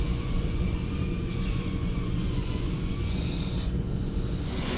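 Steady hum of machine-shop machinery running, with faint wavering whine tones. Near the end it changes to a louder, hissier sound with a steady tone: a metal lathe running, turning a steel gearbox shaft.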